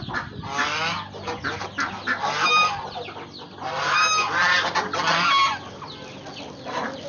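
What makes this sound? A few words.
geese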